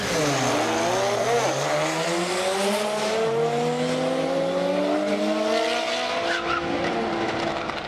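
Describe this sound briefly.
Mitsubishi Lancer Evolution X drag car's engine revving hard, its pitch climbing and dropping back in repeated steps as it shifts up through the gears. It is later held at steady high revs with tire squeal, as in a burnout.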